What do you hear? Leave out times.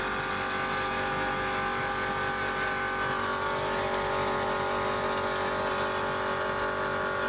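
Electric air compressor running steadily with a constant motor hum. Its intake is drawing used oil out of a snowmobile's four-stroke engine sump through a hose into the compressor's tank.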